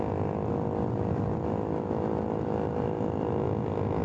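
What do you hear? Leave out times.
Motorcycle engine running at riding speed over a steady rush of noise.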